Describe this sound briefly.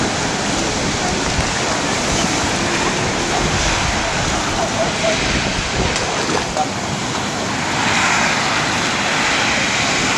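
Sea waves washing and breaking steadily, with wind buffeting the microphone.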